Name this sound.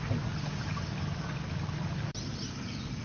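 rooster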